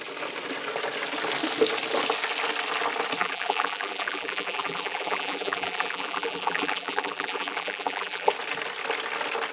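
Battered fish frying in hot oil in an electric deep fryer: a steady crackling sizzle, louder from about one and a half seconds in.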